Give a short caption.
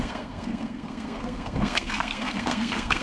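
River current rushing and lapping, with several short splashes of a hooked striped bass thrashing at the surface as it is brought to hand.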